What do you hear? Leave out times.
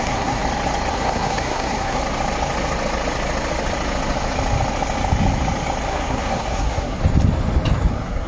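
DAF XF 480's PACCAR MX-13 six-cylinder diesel idling steadily, with a few short knocks.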